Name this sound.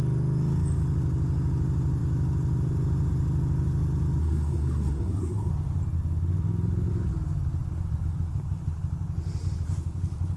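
motorcycle engine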